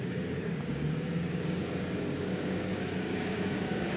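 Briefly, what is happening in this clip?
Nissan Patrol engine working under load on a steep muddy climb, its revs rising and easing.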